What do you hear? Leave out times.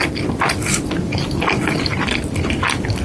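Close-miked chewing of a cronut, a flaky croissant-doughnut pastry: a steady run of short crackly mouth clicks.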